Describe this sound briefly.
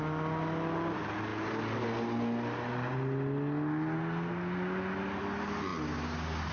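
Modified car engines revving hard and accelerating away, the pitch climbing through each gear and dropping at each shift. Later on one car is revved sharply up and down several times in quick succession.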